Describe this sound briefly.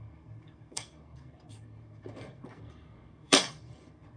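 Mahjong tiles clacking as they are set down and discarded on the table.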